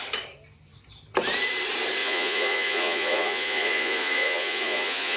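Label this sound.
vacuum cleaner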